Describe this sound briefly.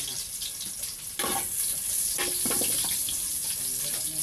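Chopped garlic sizzling as it fries in hot cooking oil in a pot, with a spoon clinking and scraping against the pot as it is stirred every so often.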